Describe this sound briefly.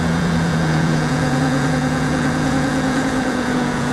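RC Logger Xtreme quadcopter's motors and propellers whirring, picked up by the onboard camera, the pitch gliding up and down with the throttle.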